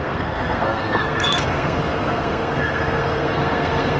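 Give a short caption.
CSX SD70MACe and ES44AH diesel-electric locomotives running at low speed as they pull a loaded coal unit train, a steady engine and rolling-train rumble.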